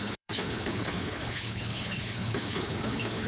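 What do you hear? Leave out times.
Freight train of tank cars rolling past at speed: a steady rush of steel wheels on rail with a rapid clickety-clack of wheels over rail joints.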